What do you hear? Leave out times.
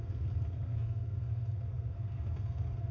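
Airliner cabin noise while the plane taxis on the ground: a steady low rumble from the jet engines and wheels, with a faint steady engine whine above it.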